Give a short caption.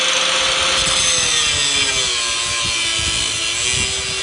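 Angle grinder with a cutoff wheel cutting through a hardened steel axe head, a steady motor whine over a harsh grinding hiss.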